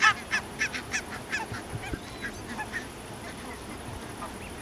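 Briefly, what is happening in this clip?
A flock of greylag geese calling.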